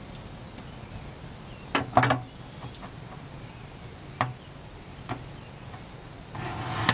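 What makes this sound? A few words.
oil pan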